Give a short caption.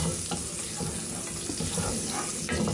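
Butter sizzling steadily as it melts in a hot nonstick frying pan over a strong gas flame, stirred with a wooden spatula.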